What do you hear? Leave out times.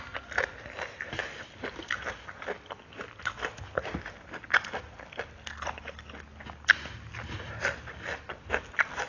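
A person chewing a mouthful of crunchy food close to the microphone: a papaya-salad meal eaten with raw leafy greens, giving runs of crisp crunches with brief pauses between bites.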